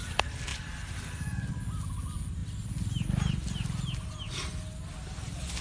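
Outdoor rural ambience with a low rumble of wind and handling noise on the microphone. A sharp click comes just under half a second in, and about three seconds in a bird gives a quick run of five short descending chirps.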